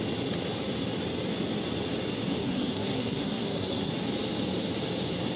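Steady low machinery drone of air-conditioning units running, with a light click about half a second in.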